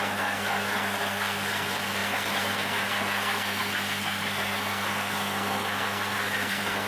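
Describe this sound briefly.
A motor running steadily, with a low hum under an airy rush.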